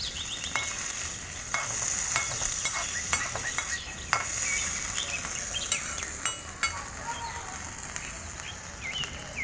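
Tomatoes, shallots, garlic and red chillies sizzling in oil in a tiny iron kadai, with a steady hiss and scattered sharp clicks as the pan is stirred.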